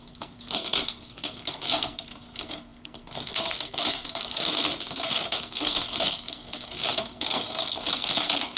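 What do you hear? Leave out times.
Clear plastic blister packaging crinkling and crackling as it is flexed and worked by hand to pop a toy figure out.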